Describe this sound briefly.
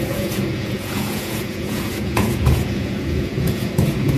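Hands kneading and squeezing a soft minced chicken-and-mutton kebab mixture in a plastic bowl: wet squishing, with a few short sharp clicks.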